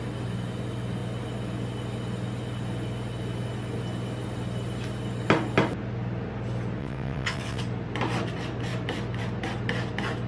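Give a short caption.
Steady low hum from the rolled-ice-cream machine's cold plate, with scattered sharp knocks and clinks of the glass soda bottle being handled over the steel plate.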